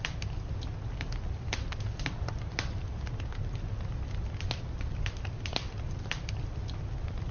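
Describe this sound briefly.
Steady crackling.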